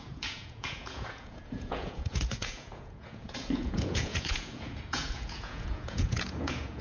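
Scattered light clicks, taps and rustles of plastic spring cat toys being unpacked and played with on a tile floor.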